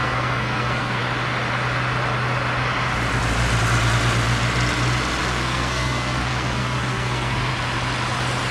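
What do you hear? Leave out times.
Fire engine's pump engine running steadily under a constant hiss of hose spray and steam off the burning car.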